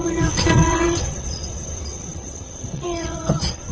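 A crated dog whining in short, steady-pitched cries: a brief one at the start, a longer one around a second in, and another near the end. A few sharp knocks come with them.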